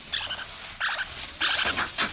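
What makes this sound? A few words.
parakeet chick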